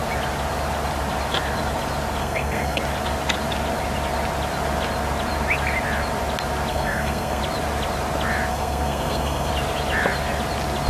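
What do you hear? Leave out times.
Small birds chirping in short, scattered calls over a steady hum.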